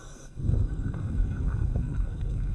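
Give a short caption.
Scuba diver breathing through a regulator underwater.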